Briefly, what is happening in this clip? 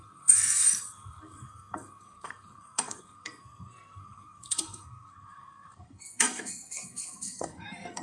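Spatula knocking and scraping against a frying pan while stirring eggs, tomatoes and mushrooms.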